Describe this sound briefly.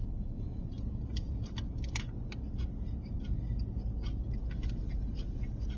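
A chocolate-coated protein bar being handled and eaten: scattered crackles of its plastic wrapper and chewing, over a steady low hum.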